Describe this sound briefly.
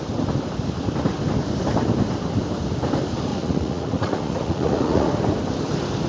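Passenger train running along the line: a steady rumble of wheels on the rails with a few faint clicks, and wind buffeting the microphone.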